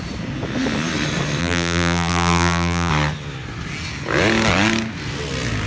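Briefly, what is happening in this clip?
Dirt bike engines revving out and dropping back through the gears on a motocross track.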